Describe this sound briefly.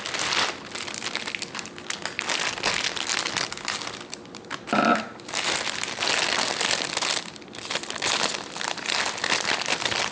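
Water filling a ribbed glass vase.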